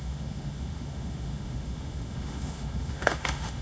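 Steady low room hum, with a brief paper rustle and handling noise near the end as a hardcover picture book's page is turned.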